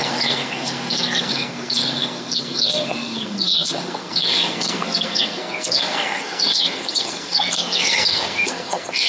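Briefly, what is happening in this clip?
Small birds chirping and twittering, many short high calls one after another.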